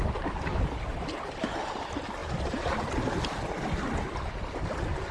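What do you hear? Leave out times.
Small waves lapping and washing against shoreline rocks on a calm sea, with wind rumbling on the microphone.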